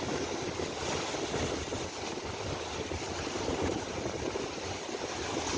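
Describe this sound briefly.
Rough sea surf breaking and churning against a concrete boardwalk's edge, in a steady rush that swells with the bigger waves, with wind buffeting the microphone.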